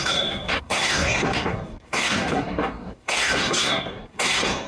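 Air-over-hydraulic bottle jack on a shop press being pumped in short bursts, about one a second: a sudden hissing, chattering rush each time, dying away quickly. The jack is building pressure on a hardened steel test piece to snap it.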